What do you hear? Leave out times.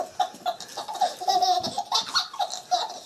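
A baby laughing in repeated short bursts of giggles, one run after another.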